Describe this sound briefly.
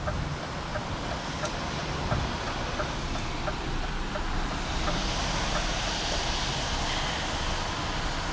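Diesel engine of a 26-ton Volvo heavy recovery truck running steadily under the load of a towed ambulift, with continuous road and tyre noise, heard from inside the cab.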